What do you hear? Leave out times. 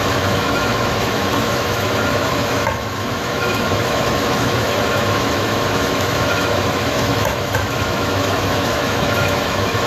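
Electric stand mixer running steadily on its lowest speed, its motor giving a constant hum while the beater works flour into a thick butter cake batter. A few sharp knocks break in, from a plastic scoop striking the steel bowls.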